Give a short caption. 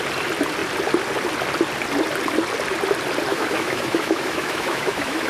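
A shallow creek running over rocks, babbling with small splashes.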